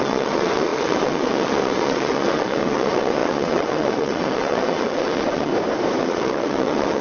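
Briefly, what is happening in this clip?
Steady rushing noise of strong wind and choppy water on the camcorder microphone.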